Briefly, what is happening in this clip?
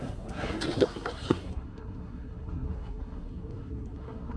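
Wind rumbling on the microphone aboard a boat at sea.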